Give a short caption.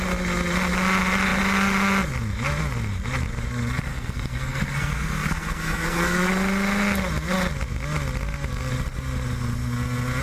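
Rotax Max 125cc two-stroke kart engine at racing speed, its pitch climbing on the straights and dropping off into the corners.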